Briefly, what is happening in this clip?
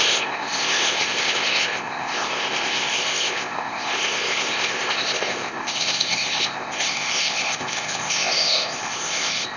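Wood lathe turning a sofa leg while a hand-held turning chisel cuts into the spinning wood.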